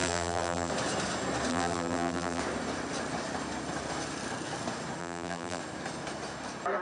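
Passenger train hauled by a diesel locomotive running along the track: a steady noise of wheels on rail. It cuts off suddenly about six and a half seconds in, and a voice follows.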